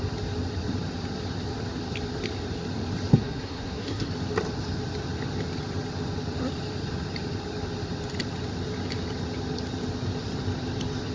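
Small screwdriver driving screws into a finned aluminium controller case, giving a few light clicks and ticks, one sharper click about three seconds in, over a steady background rumble.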